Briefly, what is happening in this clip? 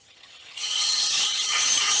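Angle grinder grinding on a steel pipe, running with a steady tone.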